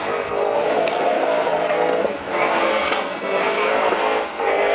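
A truck engine revving hard at high rpm in repeated climbing surges, about one a second, as at a truck race or burnout pit.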